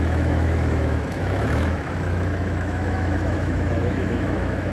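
A machine running with a steady low hum, dipping briefly about one and a half seconds in, over faint background voices.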